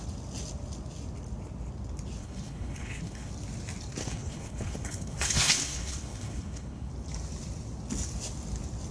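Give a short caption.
Dry wood and leaves rustling and scraping as a person hangs from and pulls down a fallen dead tree trunk caught among standing trees.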